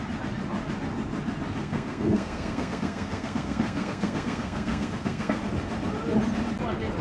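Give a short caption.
Steam train running, heard from inside a passenger carriage.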